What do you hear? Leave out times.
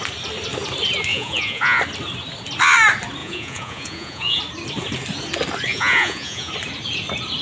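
A feeding flock of house crows cawing.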